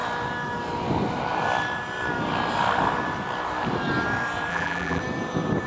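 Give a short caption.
Freya 90 model helicopter's small glow-fuel engine running at high revs with a steady whine.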